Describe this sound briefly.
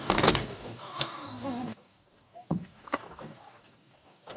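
Rustling and snapping branches with a woman's shrieks and laughter as the canoe is pushed through overhanging branches.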